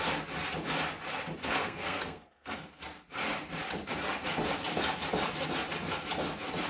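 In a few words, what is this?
hand saw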